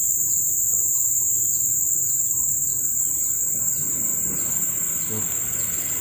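Steady, shrill drone of insects, with a faint chirp repeating about twice a second.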